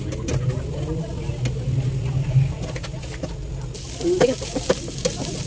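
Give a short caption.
Chopped red onions sizzling in hot oil in a nonstick frying pan.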